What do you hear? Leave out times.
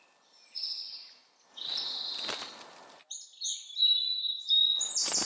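Small songbirds giving short chip calls and chirps, many in quick succession throughout, with a few brief sharp clicks cutting in among them.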